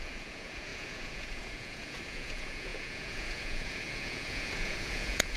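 Whitewater rapid rushing steadily ahead of a paddle raft, getting louder near the end as the raft reaches the white water. A single sharp click about five seconds in.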